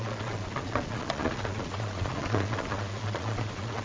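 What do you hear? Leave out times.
Light rain pattering, with scattered drops ticking irregularly over a steady low hum.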